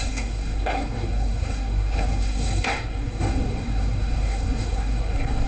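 A few sharp, light clinks and knocks of metal kitchenware, the loudest about two and a half seconds in, over a steady low hum.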